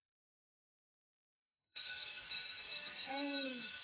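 Silence for about two seconds, then a loud alarm-like ringing made of several steady high tones starts suddenly and holds on. Children's voices begin under it near the end.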